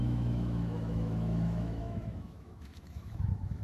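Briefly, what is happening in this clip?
A small boat's engine running as the boat passes across the water.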